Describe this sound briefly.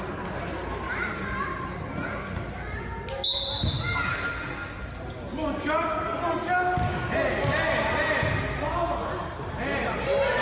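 Youth basketball game in an echoing gym.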